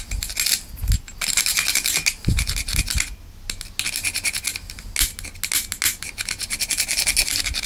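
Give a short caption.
Small screwdriver tip scraping white coating off the strain gauge on an aluminium load-cell bar, in quick runs of short, hissy scratching strokes with brief pauses.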